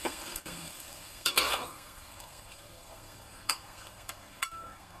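Metal spatula scraping a wok and clicking against a plate as stir-fried broccoli and tofu are scooped out. There is a louder scrape about one and a half seconds in and a few sharp clicks near the end, over a faint sizzle left in the pan just after the stove is turned off.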